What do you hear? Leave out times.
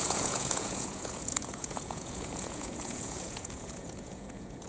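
Dry grass and dead leaves rustling and crackling as a hand works among low plants.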